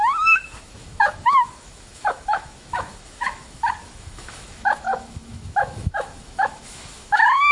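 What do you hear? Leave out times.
Feral tabby kitten mewing again and again.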